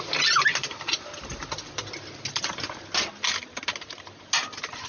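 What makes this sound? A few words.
circular saw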